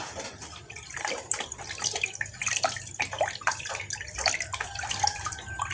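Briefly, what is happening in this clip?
Water splashing and dripping in a plastic basin as hands scoop it over a merbuk (zebra dove) held in the water, soaking its feathers through; irregular splashes and drips.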